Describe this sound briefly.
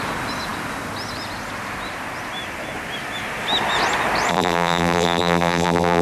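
Small birds chirping in short, high calls again and again.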